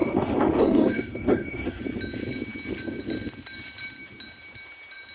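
Small bells on a pair of working bullocks ringing as they pull a hoe through a cotton field: several high, steady ringing tones that start and stop repeatedly. Under them a rough rushing noise, like wind on the microphone, fades away about three and a half seconds in.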